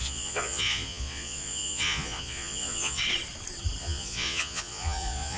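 Insects chirping steadily in a rural background, a high pulsed trill, with a few short soft rustles and clicks from hands working at a fishing net.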